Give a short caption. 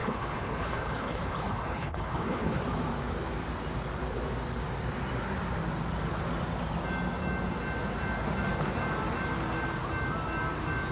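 Crickets chirping in a steady, fast-pulsing high trill.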